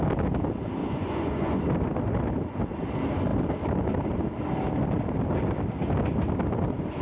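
Wind buffeting the microphone on a moving MEMU electric train, over the steady rumble of the coaches running along the track.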